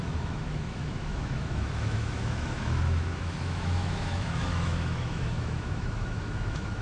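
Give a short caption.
Road traffic with buses and cars running and passing, a steady low engine rumble throughout.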